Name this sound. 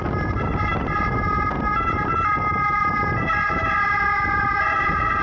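siren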